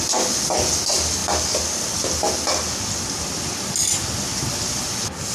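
Metal spatula scraping and stirring a wet ground masala paste around a metal kadai, several quick strokes in the first few seconds and one more about four seconds in, over a steady sizzle of the paste frying in hot oil.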